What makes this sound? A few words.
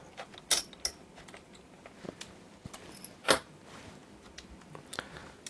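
screwdriver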